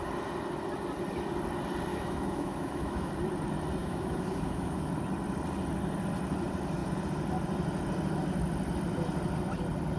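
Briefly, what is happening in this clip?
Pusher tug's diesel engine running steadily as it pushes a loaded cargo barge along the river, a low continuous drone, with wind rumbling on the microphone.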